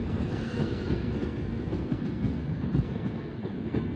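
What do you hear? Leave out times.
Avanti West Coast Class 390 Pendolino electric train passing close by at the platform.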